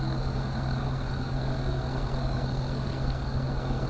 Appleton, WI, USA - Crickets Behind Warch
Humming of some machine powering Warch throughout. Frequent crackles from the recording device. This is on the path that goes below Warch towards Trever. Unclear how many crickets there are.